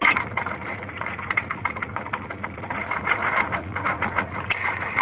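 Myford lathe's electric motor switched on, starting suddenly and then running steadily with a low hum while it winds a coil. A mechanical turns counter on the winding fixture clicks rapidly throughout.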